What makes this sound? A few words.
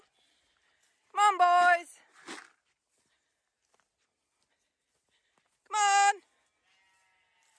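bleat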